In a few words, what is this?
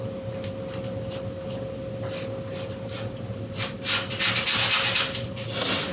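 paintbrush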